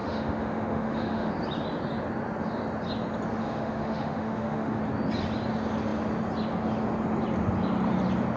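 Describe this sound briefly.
Many short bird chirps and calls, scattered all through, over a steady background rumble and a constant low hum.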